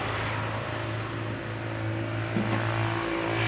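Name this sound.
engine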